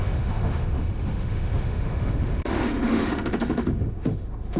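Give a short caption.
Boat engine running under a longline hauler as line is hauled in.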